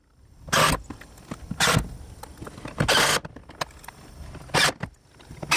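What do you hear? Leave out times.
Cordless impact driver running in a long series of short bursts, driving structural screws through a metal truss tie into a wooden roof truss and wall plate.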